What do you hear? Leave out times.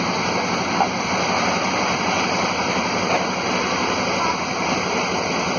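Steady rush of flowing canal water.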